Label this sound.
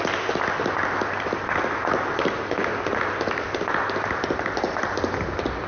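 applause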